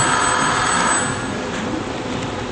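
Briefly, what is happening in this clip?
Telephone ringing.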